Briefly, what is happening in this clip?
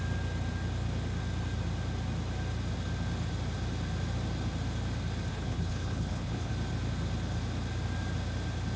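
Car engine idling steadily in the open engine bay with the air conditioning on maximum cooling.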